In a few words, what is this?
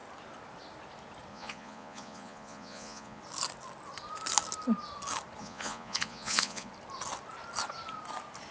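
chewing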